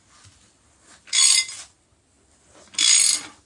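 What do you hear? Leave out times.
Ratchet wrench turning the threaded rod of a bearing press tool, drawing a new wheel bearing into a Chevrolet Aveo steering knuckle.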